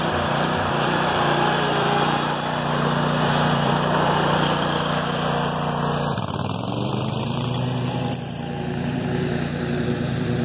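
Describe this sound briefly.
Scag Tiger Cat II zero-turn mower's engine running steadily.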